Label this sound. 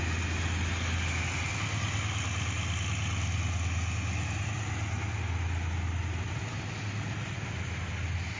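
diesel locomotive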